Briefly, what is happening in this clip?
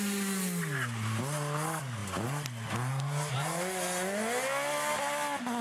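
BMW Compact rally car's engine at high revs, passing close by.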